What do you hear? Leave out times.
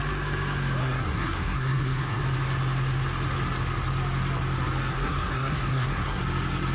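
Outboard motor running as the boat moves through the water, with hull and water noise.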